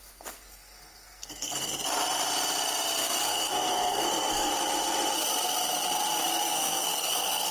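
Wood lathe boring into the end grain of a spinning workpiece with a 30 mm carbide-tipped cup boring bit (Woodwork series 512) fed from the tailstock. The cut sets in about one and a half seconds in as a steady, high-pitched whining cut, then fades away near the end.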